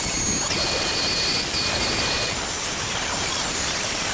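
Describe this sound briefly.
Dremel rotary tool with a cut-off disc running at high speed and cutting a hole in a model plane's engine cowl: a loud, harsh grinding over a high whine.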